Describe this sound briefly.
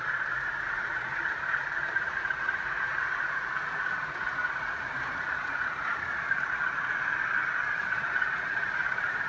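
Model trains running on a model railway layout.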